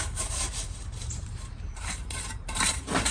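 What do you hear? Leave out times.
Steel brick trowel scraping and pushing gritty stone dust along a screed rail in quick repeated strokes.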